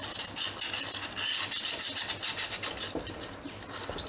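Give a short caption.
Emery paper rubbed in quick back-and-forth strokes around the inside of a Yamaha FZ V2.0's rear brake drum, scuffing the smooth drum surface rough so the new brake shoes will grip.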